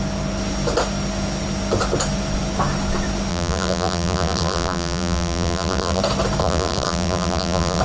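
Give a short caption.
Typing on a computer keyboard in irregular bursts of key clicks with short pauses between, a few keys struck harder than the rest. A steady hum runs underneath.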